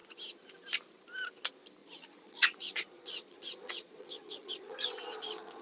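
Small trowel scraping and scooping wet mud mortar in a metal pan: a run of short, faint scrapes.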